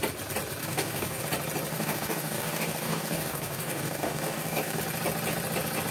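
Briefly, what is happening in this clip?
Sewing machine stitching.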